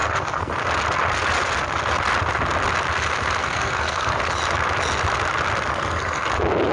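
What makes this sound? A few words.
motorbike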